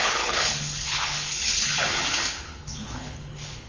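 Water running from a kitchen tap with a steady hiss, shutting off about two and a half seconds in.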